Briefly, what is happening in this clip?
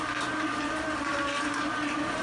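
A vertical slow juicer's motor running steadily while juicing carrots, a steady hum with a few faint clicks.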